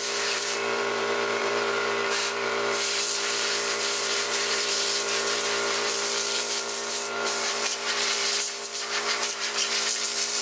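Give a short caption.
Hissing spray from a hand-held nozzle on a hose, cleaning dirt and mud off a 1/5-scale RC car, over the steady hum of a motor.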